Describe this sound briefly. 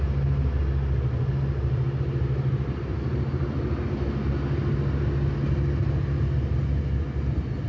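Metrolink commuter train rolling past.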